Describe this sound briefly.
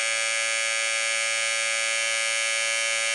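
Electric hair clippers running with a steady buzz, one unbroken hum with many overtones.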